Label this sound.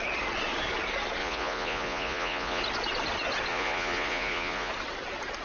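stream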